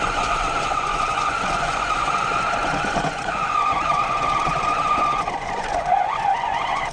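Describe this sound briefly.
Radio-controlled truck's motor and drivetrain whining as it drives over dirt, the pitch rising and falling with the throttle.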